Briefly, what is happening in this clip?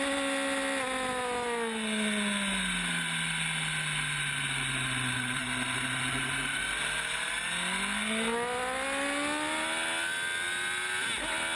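Sport motorcycle's engine heard from onboard while lapping a circuit: the revs fall off into corners and climb again on the throttle several times.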